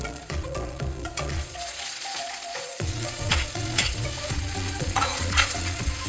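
A metal spatula stirs and scrapes thick moong dal with potatoes and peas around a stainless steel pan, over a low sizzle of hot oil and ghee. Several sharper scrapes come in the second half.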